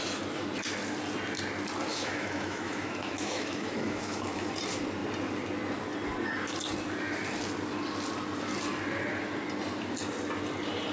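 Close-miked eating by hand: wet chewing and irregular mouth clicks and smacks as fingers mix and scoop rice on a steel plate, the sharpest click about half a second in, over a faint steady hum.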